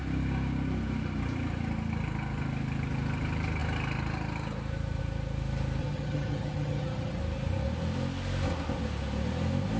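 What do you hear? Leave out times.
Volkswagen Golf 7 R's turbocharged 2.0-litre four-cylinder breathing through an aftermarket Armytrix downpipe and valved cat-back exhaust, with the car standing still.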